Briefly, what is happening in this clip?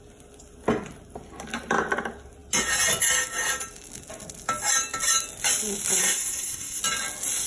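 Metal spatula scraping and clacking on a stovetop griddle, prying up and flipping banana oat pancakes that are sticking, over the sizzle of the pancakes frying.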